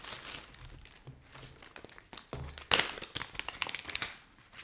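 Clear plastic bag crinkling as it is handled and opened: an irregular run of crackles, the sharpest about three seconds in.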